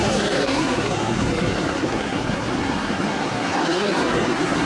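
Steady rush of city traffic from the road beside the stream, a constant even noise.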